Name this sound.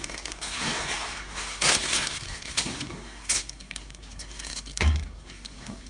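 plastic bag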